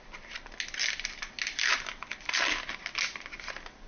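A pack of trading cards being torn open, its wrapper crinkling and ripping in a run of irregular crackles, loudest about two and a half seconds in.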